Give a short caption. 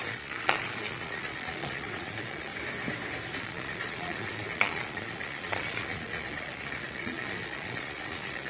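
A knife cutting a large block of stiff samosa dough, its blade knocking now and then on the wooden board, over a steady engine-like hum.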